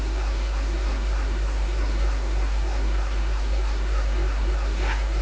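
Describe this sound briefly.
Steady electrical mains hum with a buzz.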